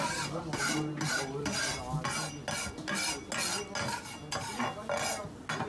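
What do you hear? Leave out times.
Metal spatula scraping and scratching across a flat round oiled griddle in quick, irregular strokes, pushing leftover bits off the surface, with light sizzling underneath.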